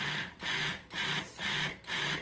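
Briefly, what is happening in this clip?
Food processor mixing flour and egg into pasta dough.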